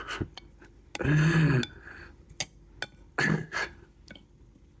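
A man eating with chopsticks at the table: scattered light clicks and clinks of the chopsticks against a ceramic bowl, a short hummed vocal sound about a second in, and a brief cough-like exhale just past the middle.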